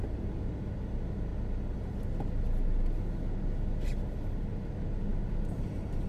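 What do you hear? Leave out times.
Pontiac Sunfire heard from inside the cabin as it reverses and moves off: a steady low rumble of engine and road, swelling a couple of times, with a few small clicks.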